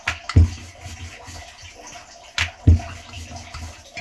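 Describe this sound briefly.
Wooden rolling pin rolling out a ball of paratha dough on a stone countertop: a low rolling rumble broken by irregular knocks and taps.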